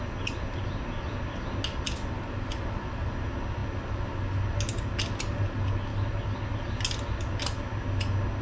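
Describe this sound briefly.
Scattered small metal clicks and taps of hand tools and tiny parts as pistons and clips are fitted onto RC shock shafts held in shock-shaft pliers, over a steady low hum.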